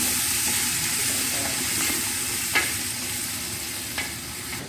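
Sliced onions sizzling in hot oil in a metal pot as a ladle stirs them. The ladle knocks sharply against the pot a couple of times, and the sizzle eases off a little toward the end.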